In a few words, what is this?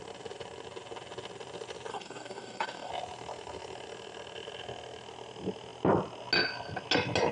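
stand mixer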